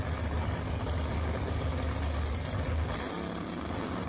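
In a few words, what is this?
drag car engine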